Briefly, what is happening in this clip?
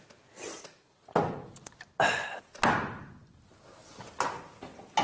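A handful of hollow thunks and knocks on a wooden tabletop, about five in all.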